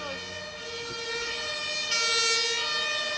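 An emergency vehicle's two-tone siren sounding loudly on a city street, switching back and forth between two pitches.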